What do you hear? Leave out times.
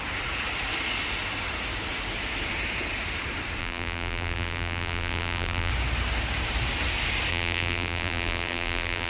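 Steady rain falling on a wet street, with a dense hiss and patter of drops.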